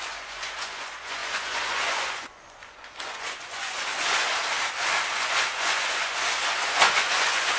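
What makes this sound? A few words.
plastic wrap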